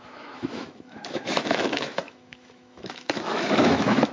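Large cardboard box being opened by hand: cardboard crackling and scraping in two stretches, with a few sharp clicks.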